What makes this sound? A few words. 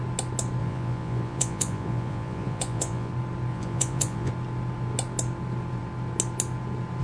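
relay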